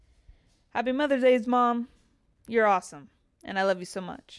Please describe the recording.
Speech > Solo speech
A fast and energetic Mother's Day voice clip, ideal for short videos, story posts, or anywhere you need a quick burst of love. Script: "Happy Mother’s Day, Mom! You’re awesome and I love you so much!"